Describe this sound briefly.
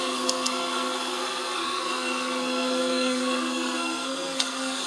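Gravel carrier's deck grab crane running: a steady machine drone that rises and falls slightly in pitch and level as the grab is hoisted, swung and dumped, with a few sharp clanks.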